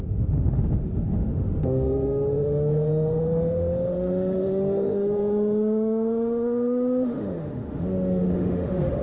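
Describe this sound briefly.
Honda CBR1000RR's inline-four engine, fitted with an aftermarket Toce exhaust, pulling away and accelerating.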